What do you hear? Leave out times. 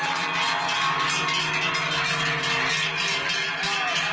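Many large cowbells clanging together as a herd of cows walks past close by, a dense, continuous jangle of overlapping bell tones.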